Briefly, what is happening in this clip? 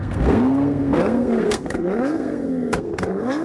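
Nissan GT-R R35's twin-turbo V6 running.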